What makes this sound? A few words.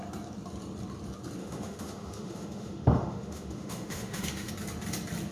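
whisk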